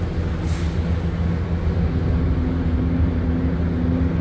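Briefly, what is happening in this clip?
A motor vehicle's engine running nearby.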